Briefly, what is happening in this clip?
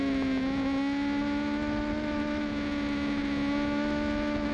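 Racing motorcycle engine heard close up from an onboard camera at speed on a track, revs rising and falling through the lap.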